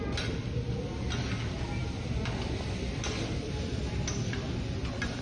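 Metal spatulas clicking and scraping on a hot teppanyaki griddle as meat is turned and chopped, sharp clicks at irregular intervals about once a second, over steady sizzling.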